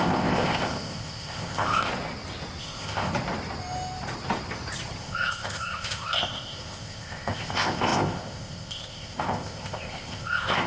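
Macaques moving about on a corrugated metal roof: scattered knocks and rattles, and a few short rising chirping calls. A steady high insect drone runs underneath.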